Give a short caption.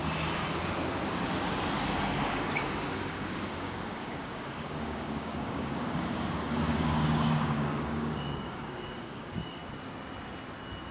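Road traffic: vehicles passing on a city street.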